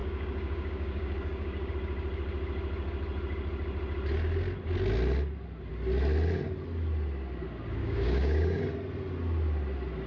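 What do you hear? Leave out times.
Leopard 1 tank's MTU V10 multi-fuel diesel being started.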